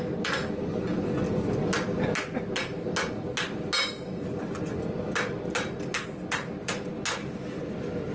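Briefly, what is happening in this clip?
Hand hammer striking a hot forged steel frying pan held with tongs on a round block, in quick runs of several ringing blows with short pauses between, while the pan is dished.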